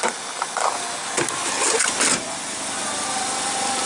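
Rear hatch of a 2014 Toyota Yaris being pulled down and shut: a few light clicks and knocks, then one loud thud about two seconds in as it latches.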